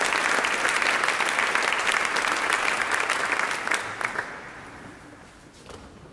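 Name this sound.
applause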